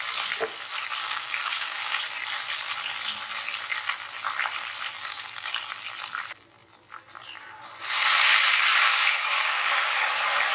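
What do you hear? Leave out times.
Ghevar batter deep-frying in hot oil in a deep aluminium pot: dense sizzling and crackling of frothing oil.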